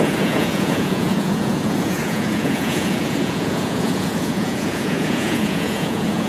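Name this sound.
freight train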